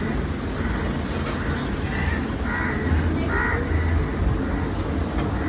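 A crow cawing a few short times in the middle, over a steady low background hum.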